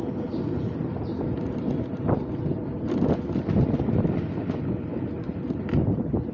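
Wind buffeting the helmet-mounted camera's microphone while riding an electric scooter: a fluctuating low rumble with a faint steady hum, and scattered small clicks and rattles through the middle.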